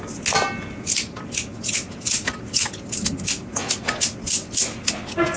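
Yardlong beans snapped by hand into short pieces, a crisp snap about two or three times a second.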